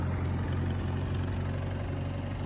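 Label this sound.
tractor engine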